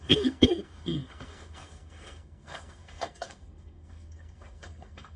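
A person coughing about three times, short and sharp, about half a second in, followed by faint scattered clicks over a low steady hum.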